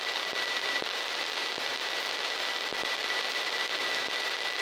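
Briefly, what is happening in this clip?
Crackling static: a hiss that slowly grows louder, with irregular sharp clicks and pops.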